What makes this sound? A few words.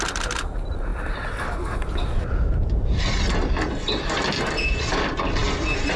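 mechanism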